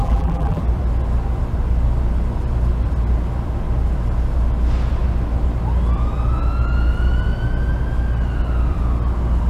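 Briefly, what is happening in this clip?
Emergency-vehicle siren over a low, steady street rumble.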